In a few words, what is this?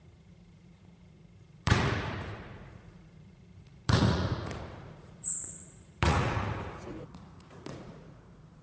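basketball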